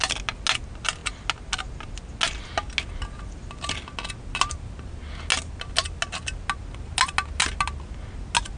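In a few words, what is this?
poking tool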